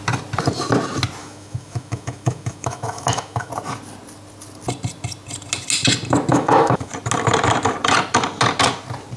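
Small paintbrush scrubbing and dabbing a wash onto 3D-printed plastic parts, an irregular run of light scratches and clicks that gets busier in the second half.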